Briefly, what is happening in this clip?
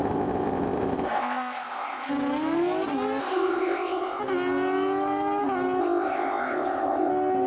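Drag racing motorcycle engine.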